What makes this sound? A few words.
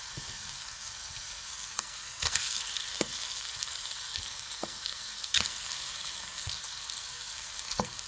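frying food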